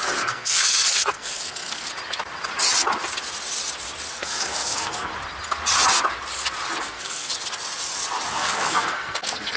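An old toothbrush scrubbing a greasy brake caliper, with a few short hissing sprays of aerosol brake cleaner.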